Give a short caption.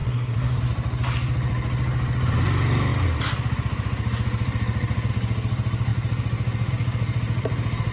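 KTM RC 390's single-cylinder engine running steadily at low revs.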